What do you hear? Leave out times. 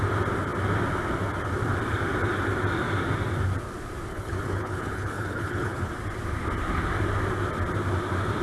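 Wind rushing over the microphone of a camera carried by a paraglider pilot in flight, a steady rushing with a low rumble, in strong wind.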